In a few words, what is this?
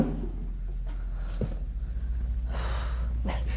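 breathing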